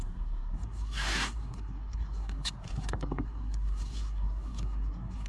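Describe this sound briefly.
A polyethylene backing plate scraping back and forth over 80-grit sandpaper taped to an aluminium mast, sanding the plate to the mast's curve, over a steady low rumble.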